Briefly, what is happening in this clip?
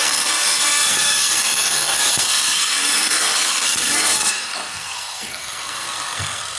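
Handheld circular saw cutting through a plywood sheet with a loud, high whine.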